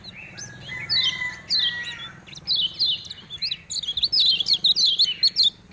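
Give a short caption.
Kecial kuning (yellow white-eye, a Zosterops) giving its 'ciak ciak' call: short, sharp, high chirps in quick clusters of several notes, repeated again and again with brief pauses.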